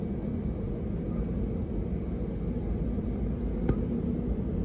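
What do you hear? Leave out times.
Cabin noise of an Airbus A320 taxiing.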